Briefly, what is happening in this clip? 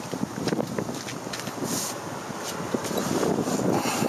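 A 1953 Willys M38A1 Jeep's original four-cylinder F-head engine idling, with wind buffeting the microphone in uneven gusts.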